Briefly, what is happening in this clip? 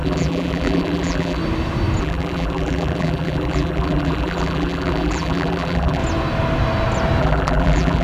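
Airbus A330-300 jet engines at takeoff thrust as the airliner climbs out, a steady rumbling jet roar with faint droning tones in it.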